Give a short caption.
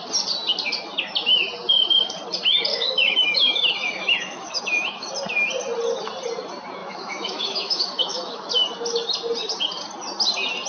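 Male Eurasian blackcap singing: fast, varied warbling phrases of high notes following one another.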